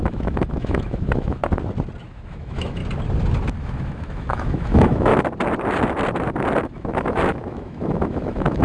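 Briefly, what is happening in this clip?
A vehicle driving on a rough gravel road: a steady low rumble of engine and tyres, with frequent knocks and rattles from the body jolting over stones, heard from inside the cabin.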